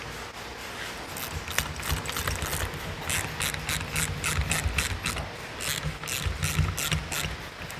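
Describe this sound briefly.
Hand ratchet clicking in short runs as Allen-head bolts are run in to fix a bracket to a brake caliper, with a few sharp clinks of metal tools.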